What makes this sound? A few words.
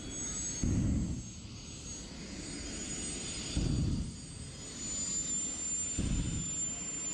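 car engine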